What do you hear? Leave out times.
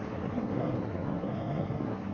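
Steady wind rush and road noise of a motorcycle cruising at an even speed, with no change in pitch or level.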